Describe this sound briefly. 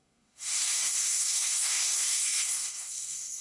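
Compressed air hissing out of an ATV tire's open valve stem, its valve core removed, as the air chuck comes off.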